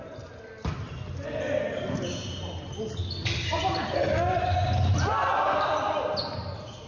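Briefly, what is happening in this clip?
Volleyball serve and rally in an echoing gymnasium: sharp hand-on-ball hits.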